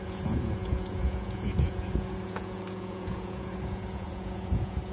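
Steady electrical hum with a low, uneven rumble underneath and a few faint clicks and knocks.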